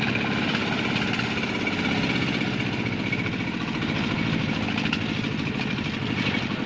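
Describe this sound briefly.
Single-cylinder diesel engine of a công nông (Vietnamese two-wheel-tractor farm truck) running steadily as the truck is driven, with an even, rapid firing beat.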